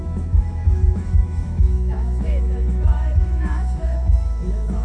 berlin, strasse des - we are heros
surprise for many youngsters at the demo: famous german band Wir Sind Helden gives short beneficial concert